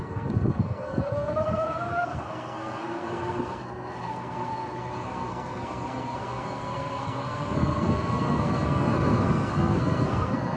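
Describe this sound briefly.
Sur-Ron X electric dirt bike's motor and drive whining.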